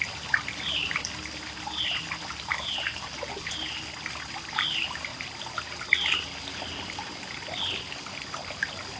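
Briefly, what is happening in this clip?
Woodland ambience: a steady high whine of cicadas.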